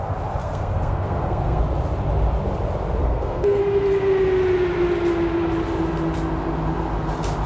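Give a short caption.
Steady rumble of motorway traffic.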